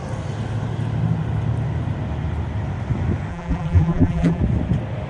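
Steady low rumble of vehicle engines and road traffic.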